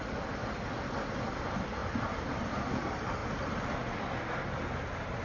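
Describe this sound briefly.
Steady background din of a busy indoor show hall, with no single sound standing out.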